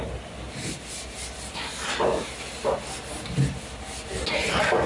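Vertical form-fill-seal packing machine running, with a rasping, rubbing noise and many quick clicks as it pulls and seals the plastic film for the oil pouches.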